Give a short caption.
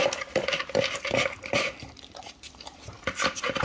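Chocolate Labrador retriever eating dry kibble from a plastic slow feeder bowl.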